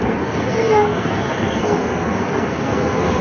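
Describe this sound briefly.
Steady rushing background noise while a latex balloon is blown up by mouth, with a few faint short squeaks.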